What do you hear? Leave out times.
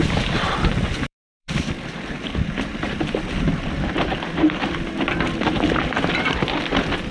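Mountain bike riding over a dry, leaf- and stone-strewn single track: tyres crunching and the bike rattling, with many small clicks and knocks and wind noise on the microphone.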